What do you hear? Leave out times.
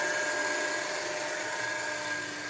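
Countertop blender motor running at speed, blending a thick concentrate of Irish moss, lemon, aloe and honey.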